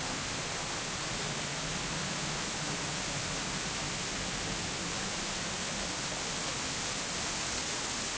Walking behind a waterfall
Walking behind the Sgwd Yr Eira Waterfall in Wales, UK. Recorded with a Zoom H5 with an MSH-6 stereo mic on a calm winter afternoon.